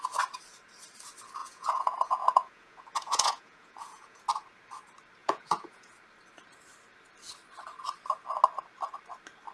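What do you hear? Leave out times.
Hard plastic parts of a Portable Painter travel watercolor palette being handled: a series of sharp clicks and snaps as its black water cups are fitted onto the sides of the palette, with short scraping rattles between them.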